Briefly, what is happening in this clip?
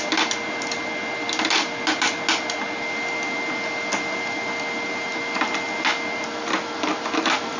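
Walnut shelf parts and metal pins or bolts clicking and knocking as a folding shelf is put together by hand, in irregular small clicks, over a steady faint hum.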